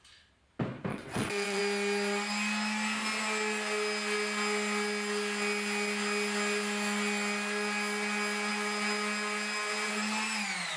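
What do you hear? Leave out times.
Corded electric palm sander running on the painted steel hood of a truck, sanding out small dents and marker before glazing putty.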